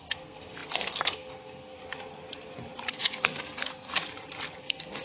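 Small electric water pump of a camper running with a steady faint hum, just switched on and waiting for water to come through, with irregular light clicks and taps over it.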